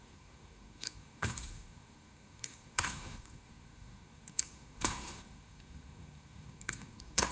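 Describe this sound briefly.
Small plastic macaron toys dropped one at a time into a glass bowl of slime strewn with little metal bells and toys, each landing with a sharp clack and a brief ring; about seven drops.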